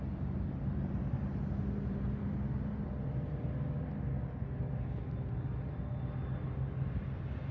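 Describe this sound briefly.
Union Pacific grain hopper cars rolling past: a steady rumble of steel wheels on the rails.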